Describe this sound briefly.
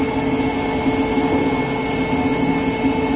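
Electric drive of a 30-litre double-sigma-blade kneader mixer running empty.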